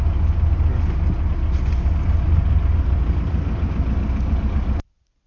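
Steady low rumble with a fainter even hiss above it, cutting off abruptly near the end.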